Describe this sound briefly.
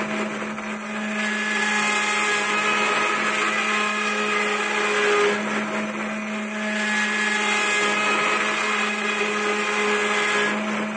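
Homemade CNC lathe machining a spinning block of wood into a sphere: the cutter spindle runs with a steady whine while a 6 mm two-flute flat-end mill cuts the wood.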